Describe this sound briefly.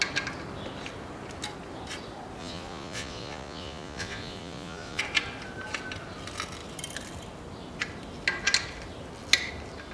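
Wrench and other hand tools clinking and tapping against a Toyota 3S-FE engine's timing-belt tensioner and pulleys while the timing belt is taken off. The sharp metallic clicks come at irregular intervals.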